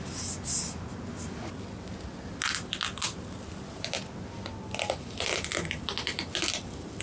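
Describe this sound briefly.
Vinyl bike-frame decals being peeled from their backing paper and pressed down by hand.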